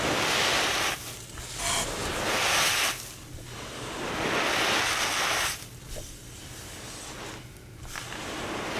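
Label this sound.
cornstarch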